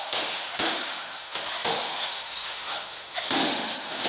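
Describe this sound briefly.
Plate-armoured fighters sparring: repeated sharp metallic clanks of weapons striking armour and a shield, with armour rattling as they move.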